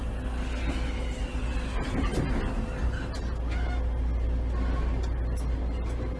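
Interior sound of a JR East E653 series 1100 electric train in its motor car, standing at a station and pulling away. A steady low hum of the onboard equipment, with a few sharp clicks and a short gliding tone about two and a half seconds in.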